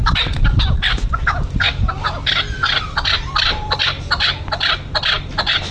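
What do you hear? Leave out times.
Female chukar partridge calling.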